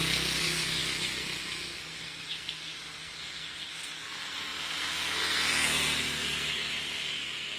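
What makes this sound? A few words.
vehicle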